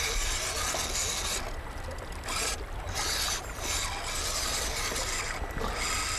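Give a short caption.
Losi Mini Rock Crawler's small brushed electric motor and geared drivetrain whining and grinding in short bursts, stopping and starting again and again as the throttle is worked while it crawls over rocks.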